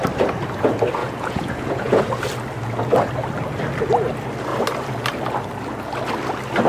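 A boat's motor running steadily, with water splashing against the hull at irregular moments.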